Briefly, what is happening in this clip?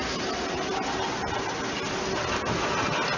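DAMA GMDC-3100 CNC drilling machine's spindle drilling into a metal plate: a steady machine hum with one constant tone under the cutting noise.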